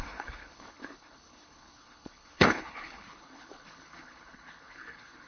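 Two aerial firework shells bursting, about three seconds apart: a sharp bang right at the start that trails off over about a second, then a second sharp bang.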